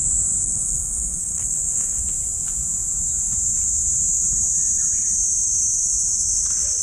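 A steady, high-pitched drone of insects shrilling, with a low rumble underneath.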